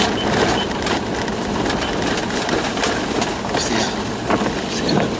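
Toyota Land Cruiser 120 driving, heard from inside the cabin as steady road and engine noise. A sharp knock comes about three seconds in and a smaller one near the end.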